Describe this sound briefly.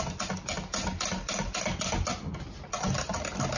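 Wire whisk beating soft butter in a glass bowl.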